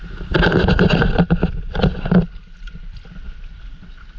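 Paddle strokes splashing in the water beside a stand-up paddleboard, a burst of irregular splashes from about half a second in to about two and a half seconds, then faint water lapping.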